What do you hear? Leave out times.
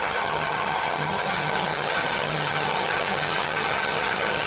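Bench drill press running with an abrasive sanding wheel in its chuck, a wooden workpiece pressed against it: a steady motor whir under a sanding hiss.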